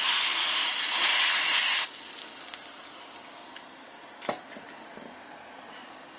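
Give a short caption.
Can of compressed-air duster held upside down, spraying liquid propellant onto a torch-heated brake bleeder to freeze it and break the rust's grip through the temperature difference.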